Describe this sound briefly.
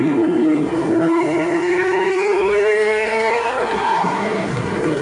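Yamaha R6's 600cc inline-four engine at racing revs, heard onboard.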